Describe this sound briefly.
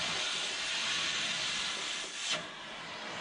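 Canister vacuum cleaner running.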